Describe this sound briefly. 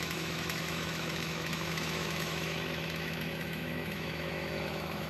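Chainsaw running up in the tree as the climber cuts the hickory trunk.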